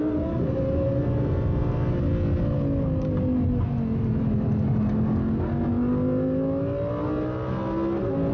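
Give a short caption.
A car engine accelerating hard through the gears.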